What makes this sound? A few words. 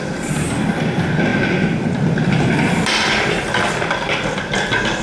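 bicycle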